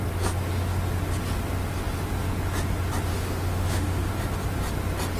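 Graphite pencil scratching on paper in faint, short sketching strokes at an irregular pace, over a low steady hum.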